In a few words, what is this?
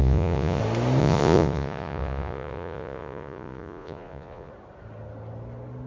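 car exhaust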